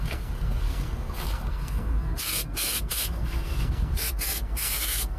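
Aerosol can of rust converter spraying in a series of short hissing bursts, about eight of them, starting about two and a half seconds in.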